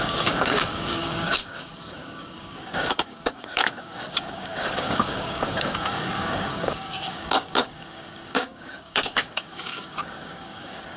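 Scattered sharp metallic clicks and taps, about a dozen at uneven intervals, from hand work on a steel part being marked with graduations, with faint workshop room noise between.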